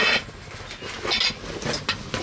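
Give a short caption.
Irregular metallic clinks, scrapes and rattles of things being handled inside a wire-mesh coop.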